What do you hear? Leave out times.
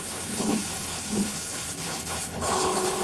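Gravity-feed spray gun hissing steadily as compressed air sprays the final clear matte coat onto a fuel tank.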